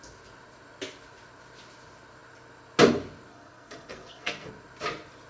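Kitchen clatter from things being handled: a light knock, then one loud bang with a short ring about two and a half seconds in, followed by three or four smaller clunks.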